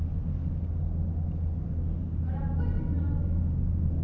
Rue Cardinale, Aix-en-Provence, Frankreich - Hotel Cardinal, backyard, quiet morning and churchbells
Soundscape of the hotels backyard, recorded on the windowsill of the bathroom. Sounds of birds, something that sounds like a vacuum cleaner, water running down a drain, a car, finally the bells of the nearby church. Binaural recording. Artificial head microphone set up on the windowsill of the bathroom. Microphone facing north. Recorded with a Sound Devices 702 field recorder and a modified Crown - SASS setup incorporating two Sennheiser mkh 20 microphones.
France métropolitaine, France, 17 October 2021